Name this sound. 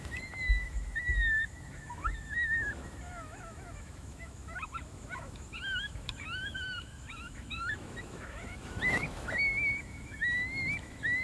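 coyote calls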